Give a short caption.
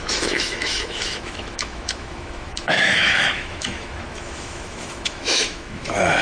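Mukbang eating sounds: a man chewing a mouthful of stew.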